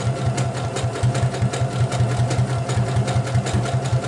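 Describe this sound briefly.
Brother electric sewing machine running steadily: rapid needle strokes over a constant motor whine.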